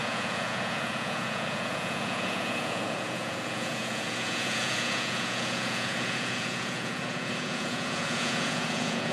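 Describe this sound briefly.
John Deere 9620R four-wheel-drive tractor, with its Cummins 15-litre six-cylinder diesel, running steadily under load while pulling a wide air drill through stubble, along with the drill's rattle over the ground.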